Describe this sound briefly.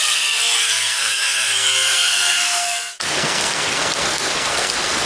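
An angle grinder whines as it grinds the steel lid of a 55-gallon drum.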